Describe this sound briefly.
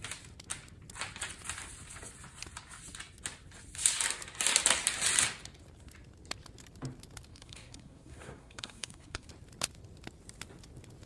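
Thin plastic protective film being peeled off a laptop's aluminium case, crinkling and crackling in scattered bursts.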